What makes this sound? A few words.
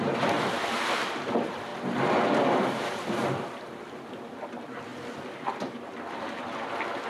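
jet ski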